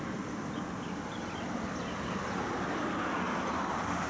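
City road traffic: a steady noise of vehicles on the street, swelling as one passes about three seconds in.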